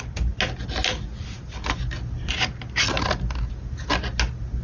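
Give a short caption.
A 3D-printed plastic crate handled in the fingers: irregular small clicks, taps and scraping of plastic.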